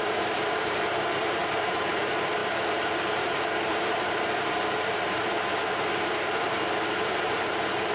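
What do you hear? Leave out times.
Harrison M300 geared-head lathe running steadily, its gears whining, while a boring bar cuts into a spinning brass workpiece.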